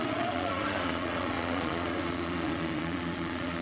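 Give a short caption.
Ponsse Buffalo forwarder's diesel engine running steadily as the loaded machine drives over a forest track.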